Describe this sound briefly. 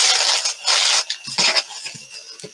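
Rustling and crinkling as things are handled and rummaged through, with scattered small knocks and clicks.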